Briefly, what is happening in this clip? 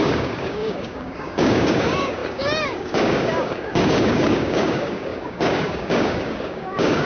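Fireworks display.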